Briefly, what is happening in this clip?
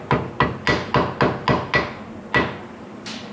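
Ball-peen hammer tapping gasket paper against the edge of a tractor thermostat housing held in a bench vise, punching out the bolt holes of a hand-made gasket.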